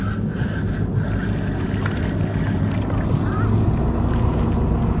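Wind rumbling on the microphone aboard a small fishing boat: a steady low noise without sharp events.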